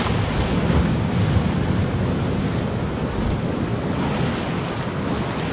storm sea close
Heavy wind recorded at the coast of western Norway